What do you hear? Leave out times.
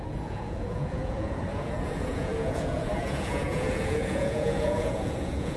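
Street traffic: a city bus passes.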